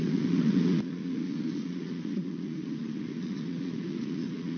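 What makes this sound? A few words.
room noise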